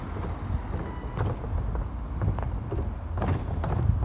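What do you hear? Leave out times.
Footsteps on pavement with rumble and handling noise on a hand-held phone's microphone.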